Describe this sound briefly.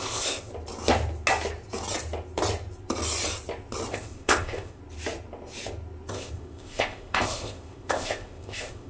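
A metal spoon scraping and stirring dry semolina around a metal kadai as it is dry-roasted.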